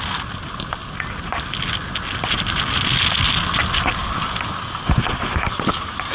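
Footsteps on asphalt with scattered sharp clicks and handling bumps from a handheld camera, including two low thumps about five and five and a half seconds in.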